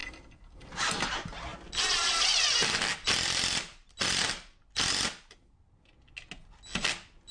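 DeWalt cordless impact driver hammering as it drives the bracket's screws into plugged holes in a concrete wall. It runs in a series of loud short bursts with brief pauses between, the longest about one and a half seconds in.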